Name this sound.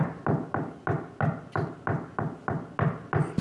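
knocking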